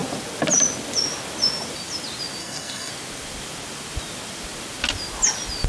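Clicks and knocks of a portable suitcase record player being handled as a vinyl record goes onto the platter and the tonearm is moved, with a bird chirping a run of short falling notes. Near the end the stylus goes down and a low hum with surface noise comes in suddenly.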